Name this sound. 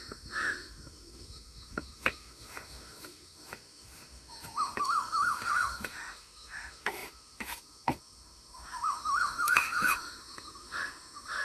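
crow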